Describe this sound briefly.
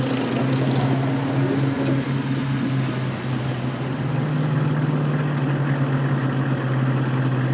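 Bradley infantry fighting vehicles driving, their diesel engines making a steady drone.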